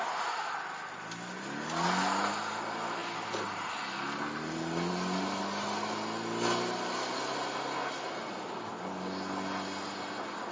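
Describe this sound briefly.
Hyundai Veloster Turbo's 1.6-litre turbo four-cylinder through a custom Magnaflow exhaust, heard through an open driver's window.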